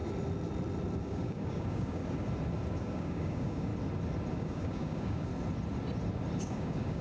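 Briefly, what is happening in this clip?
Steady cabin roar inside an Airbus A320-214 in flight: its CFM56-5B engines and the airflow past the fuselage, heaviest in the low range.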